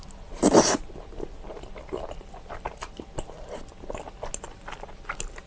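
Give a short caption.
Close-up eating sounds of saucy Chinese glass noodles.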